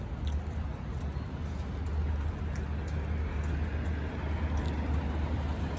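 Road traffic noise from passing cars, with a steady low rumble.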